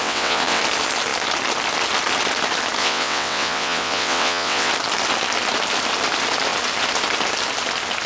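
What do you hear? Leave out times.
Heavy rain beating steadily on the fabric of a Vantagon one-touch tent, heard from inside.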